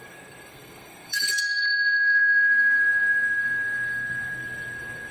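Small handheld metal call bell struck once about a second in, then ringing on in a long, slowly fading tone. Before the strike, the tail of an earlier ring is dying away. It is being rung as a summons for help.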